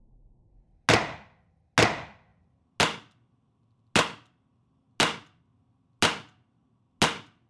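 Eight sharp, gunshot-like cracks, about one a second, each ringing out briefly. Just before the end a sudden, much heavier low boom begins.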